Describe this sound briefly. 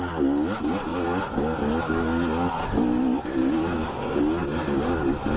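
Dirt bike engine revving up and down on a rocky hill climb, its pitch rising and falling over and over with the throttle.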